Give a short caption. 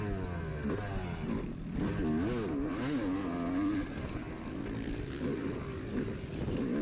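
Yamaha 250 motocross bike engine, heard from on the bike, revving up and falling back again and again as the rider accelerates, shifts and brakes around the track, with wind rushing over the microphone.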